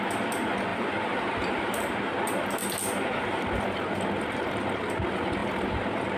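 Fingers mixing rice and curry on a steel plate, with a few light clinks and scrapes against the metal over a steady background hiss.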